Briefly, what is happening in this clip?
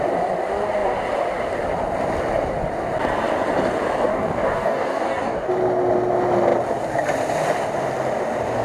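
Mitsubishi L200 pickup engine working hard while its tyres churn through mud and water, under a steady rush of wind on the microphone.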